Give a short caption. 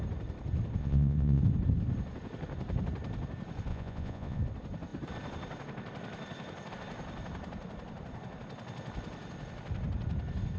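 CH-47 Chinook's tandem rotors beating in a rapid, steady chop as it hovers low, with a high turbine whine.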